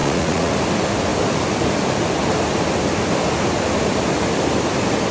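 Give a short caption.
Janet's Foss waterfall pouring into its plunge pool: a steady rushing of falling water that holds an even level throughout.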